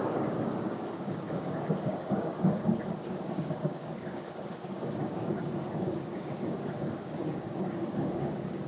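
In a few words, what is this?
thunder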